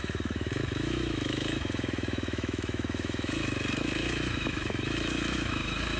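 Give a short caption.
Dirt bike engine running as it is ridden along a rough forest single track, the revs rising and falling with the throttle.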